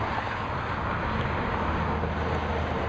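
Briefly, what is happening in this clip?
Highway traffic passing close by.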